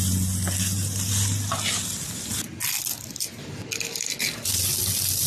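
Diced potatoes and carrots frying in oil on a flat street-stall griddle, sizzling, with a metal spatula scraping and clicking on the griddle as it stirs them. The sizzle turns louder and brighter about three-quarters of the way in.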